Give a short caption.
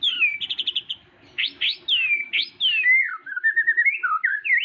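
White-rumped shama singing in a cage.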